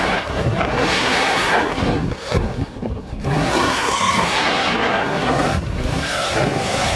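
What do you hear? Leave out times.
FPV racing quadcopter's brushless motors and propellers whining, the pitch rising and falling in swoops with the throttle, over wind rushing across the onboard microphone.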